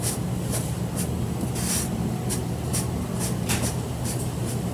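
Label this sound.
clay tool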